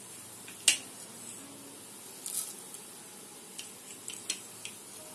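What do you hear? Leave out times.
Mustard and cumin seeds heating in oil in a kadai: scattered sharp pops as the mustard seeds begin to splutter, over a faint steady sizzle.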